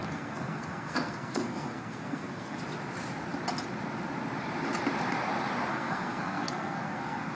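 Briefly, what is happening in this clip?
A golden retriever mouthing a tennis ball in a stainless steel water bowl: water sloshing, with a few short sharp clicks and splashes.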